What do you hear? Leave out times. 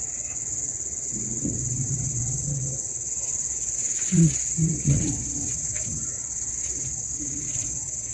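Crickets chirring steadily in a high, unbroken band.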